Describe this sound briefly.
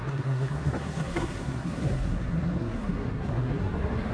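Car engine and tyre noise heard from inside the cabin while driving.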